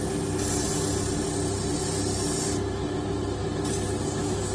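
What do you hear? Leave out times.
Drill press motor running steadily, used as a lathe to spin a wooden plane knob, while a hand tool held against the turning wood rubs and scrapes it into shape.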